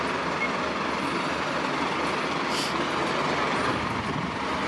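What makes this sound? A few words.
fire engine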